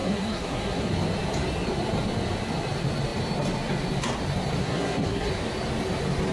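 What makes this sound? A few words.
factory machinery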